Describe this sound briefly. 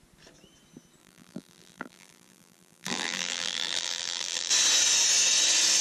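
A few light knocks.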